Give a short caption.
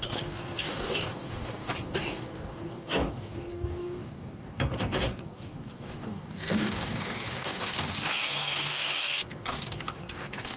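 Metal scraping and rubbing as a clamp-on exhaust tip is worked onto a pickup's tailpipe, in several separate bursts.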